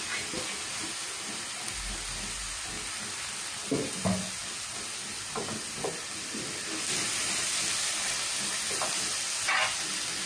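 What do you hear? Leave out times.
Clam meat and chilli masala sizzling in coconut oil in a frying pan, with a few knocks and scrapes of a wooden spatula.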